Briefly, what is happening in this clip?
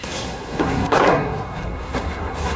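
Wooden knocks and thumps from the cabin's hinged plywood furniture being handled.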